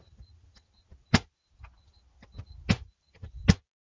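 A pneumatic framing nailer fires three times: about a second in, near three seconds, and just before the end. Each shot drives a ring-shank nail through a fiber-cement siding sheet.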